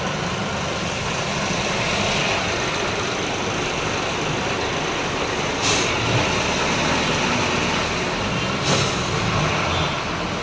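Steady engine and road noise heard from inside a truck's cab as it moves slowly on a wet road, with two short sharp clacks about five and a half and eight and a half seconds in.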